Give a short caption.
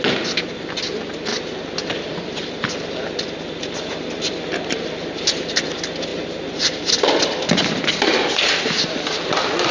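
Tennis balls struck by rackets and bouncing on an indoor hard court during a doubles point: a series of sharp, separate pops spaced irregularly through the rally.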